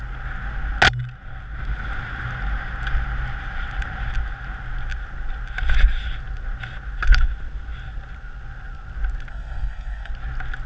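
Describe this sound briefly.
Wind buffeting a helmet-mounted GoPro's microphone and skis sliding over snow on a downhill run, a steady rush with an uneven low rumble.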